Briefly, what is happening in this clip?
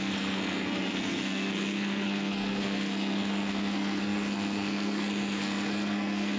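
Vehicle engine running steadily, heard from inside the cab, with a constant low hum that does not change.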